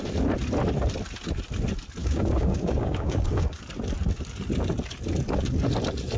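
Wind buffeting the microphone: a loud, uneven low rumble that swells and drops in gusts.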